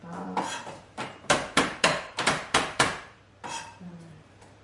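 Kitchen knife knocking on a chopping board while trimming garlic cloves: a run of sharp knocks, quickest in the middle at about four a second.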